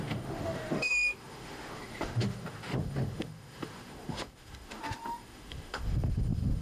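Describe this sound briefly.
A bulldozer's steel cab door unlatched and opened.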